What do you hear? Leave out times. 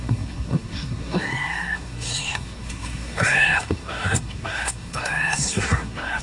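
Newborn kittens mewing: many short, thin, high-pitched mews, each rising and falling in pitch, coming in loose runs.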